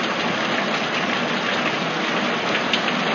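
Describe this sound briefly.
Nutrient water being poured into a styrofoam tub, splashing steadily.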